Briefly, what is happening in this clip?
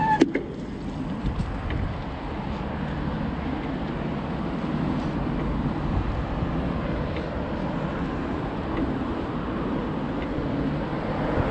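Steady road-traffic noise from cars on the adjacent multi-lane road, mixed with the rumble of a bicycle rolling along a paved path.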